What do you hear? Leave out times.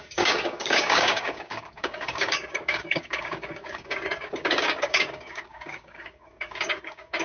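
Irregular metallic clanking and rattling from a homemade scrap-metal crane with a washing machine hanging loosely from it.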